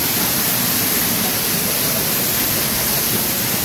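Waterfall pouring down in a curtain over the rocks: a steady, even rush of water.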